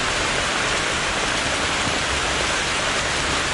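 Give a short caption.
Steady rain falling in an even hiss.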